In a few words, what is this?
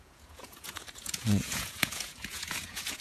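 leaves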